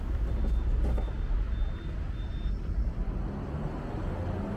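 Hong Kong double-decker electric tram running along the street: a steady low rumble with road traffic around it. Four faint short high beeps come evenly spaced in the first half.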